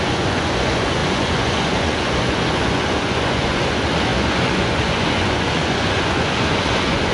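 Steady, even rushing of a fast-flowing mountain river's white water, with no change over the few seconds.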